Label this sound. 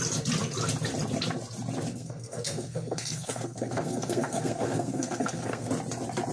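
water tap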